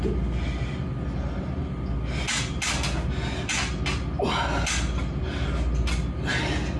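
A man doing dips on a steel power tower: from about two and a half seconds in, a string of short sharp sounds, forceful exhaled breaths and knocks of the frame. A steady low hum runs underneath.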